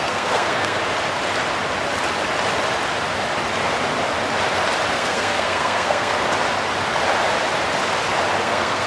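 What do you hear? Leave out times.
Fountain water jets splashing and rushing, a continuous even water noise with a few brief louder surges.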